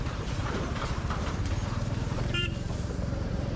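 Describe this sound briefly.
Royal Enfield Classic 350's single-cylinder engine running while riding over a gravel road.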